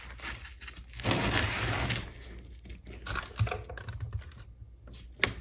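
Small plastic clicks and handling noise as a bearing and dog bone shaft are worked into the front hub of a Tamiya CC01 RC car, with a brief scraping rustle about a second in and a sharper click near the end.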